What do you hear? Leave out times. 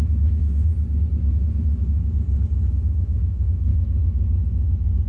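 Heard from inside the cabin.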